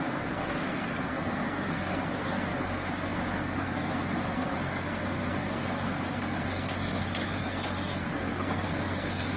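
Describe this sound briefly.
Mobile concrete mixer running steadily, its three-phase motor and drum giving a continuous mechanical drone with a low hum.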